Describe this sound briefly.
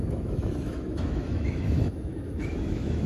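Freight train rolling past: a steady low rumble of railcars and wheels on the rails, with scattered sharp clanks and clicks.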